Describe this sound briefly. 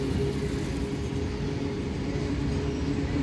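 Open-top freight wagons of a goods train rolling past steadily.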